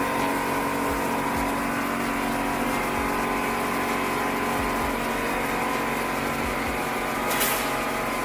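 A motor-driven machine running with a steady drone, with a short burst of hiss about seven and a half seconds in.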